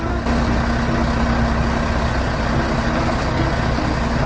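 Heavy truck's engine running steadily while its truck-mounted knuckle-boom crane lifts a concrete load: a low rumble with a steady hum over it, getting louder about half a second in.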